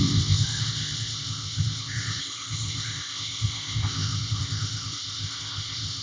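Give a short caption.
Brazing torch flame hissing steadily.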